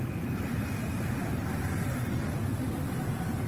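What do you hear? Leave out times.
Oxy-acetylene gas welding torch flame running with a steady rushing noise while the cut seam of a refilled shock absorber tube is welded shut with filler rod, sealing it against leaks.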